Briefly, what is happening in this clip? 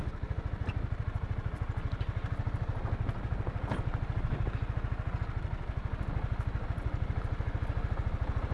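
Honda CBR150R's single-cylinder engine running steadily, heard close up from the bike.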